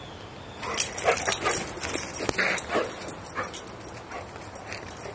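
A dog panting in short irregular puffs, with soft knocks and footfalls on grass during a chasing game. The loudest knock comes about a second in.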